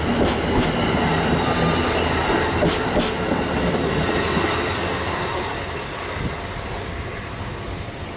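Amtrak Northeast Regional stainless-steel passenger coaches rolling past at speed, the wheels clicking over rail joints in quick pairs, one pair for each truck. The rumble fades from about halfway through as the end of the train pulls away.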